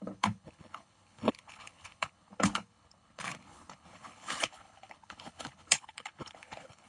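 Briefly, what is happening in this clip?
Irregular clicks and metal clinks as an Umarex Legends S25 .177 CO2 revolver, its speedloader and metal cartridge shells are handled on a wooden table.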